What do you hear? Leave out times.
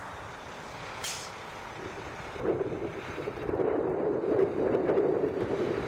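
Articulated city bus moving past.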